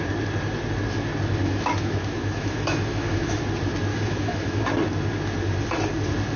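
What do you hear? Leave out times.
Metal spoon stirring sliced mushrooms and onions in a stainless steel pan, with several sharp clinks of the spoon against the pan over a steady low hum.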